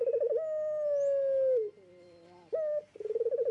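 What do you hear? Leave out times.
A male Barbary dove (domestic ringneck dove) cooing over and over.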